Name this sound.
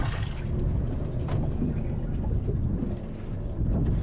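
live bait well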